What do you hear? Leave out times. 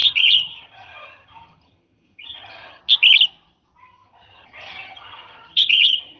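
Red-whiskered bulbul singing.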